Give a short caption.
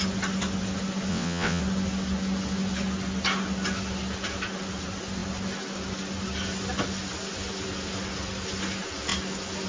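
Steady sizzle of burger meat frying on a flat-top griddle, over a constant low hum, with scattered clicks and taps of utensils.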